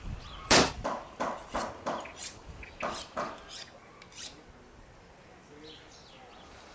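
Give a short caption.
A faint steady hiss.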